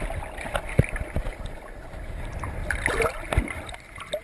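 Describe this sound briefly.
Underwater sound picked up by a GoPro camera submerged in the sea.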